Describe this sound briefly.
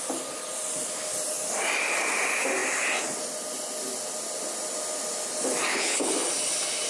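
Plasma cutter cutting through a rusty sheet-steel tractor fender.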